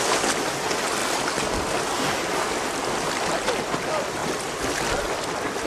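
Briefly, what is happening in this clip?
Steady wind and sea noise: a constant rushing hiss of wind and breaking waves, with wind buffeting the camcorder microphone.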